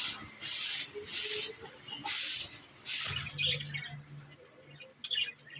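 Loud bursts of rustling noise about once a second, which stop about three seconds in. Then budgerigars chirping softly with short, high chirps.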